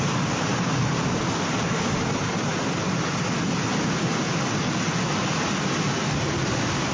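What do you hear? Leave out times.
Freight train of open coal wagons and self-discharging wagons rolling past on the rails: a steady, even noise of wheels on track.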